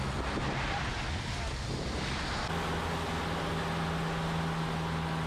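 Yamaha 150 outboard motor running steadily as the boat moves under way, over the rush of the churning wake and wind on the microphone. The engine note settles into a clearer, even hum about two seconds in.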